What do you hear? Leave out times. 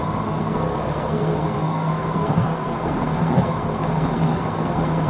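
HE3D delta 3D printer printing: its stepper motors whine in shifting tones as the print head moves, over the steady rush of the cooling fan.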